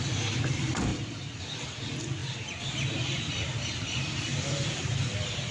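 Suzuki Mehran's 660cc K6A three-cylinder engine idling steadily, with one sharp thud about half a second in, typical of a car door being shut.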